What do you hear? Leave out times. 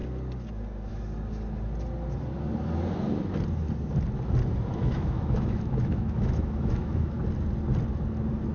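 Car engine and road noise heard from inside the moving car.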